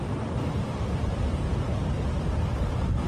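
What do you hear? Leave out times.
Steady rushing of a large waterfall, Chinda Falls, a wide curtain of water about 20 m high, with the river below running over rocks.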